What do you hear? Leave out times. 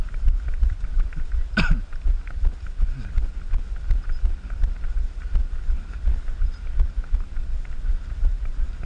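Wind buffeting and jostling rumble on the microphone of a camera carried by a runner on the move, a constant low rumble with a fluctuating level.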